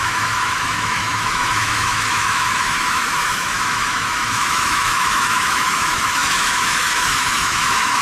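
Steady hiss of rain falling on a flooded road and puddles, thin and with no low end, growing slightly louder partway through.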